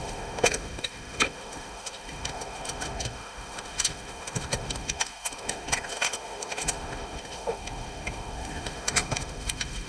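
Light clicks and taps of the circuit boards and plastic chassis of a Sony ICF-SW7600G radio being handled and fitted together: about seven sharp clicks, scattered irregularly, the loudest about six seconds in.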